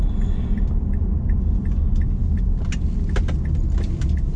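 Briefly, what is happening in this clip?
Steady low rumble of a car driving along a town street, heard from inside the cabin, with frequent small rattles and clicks.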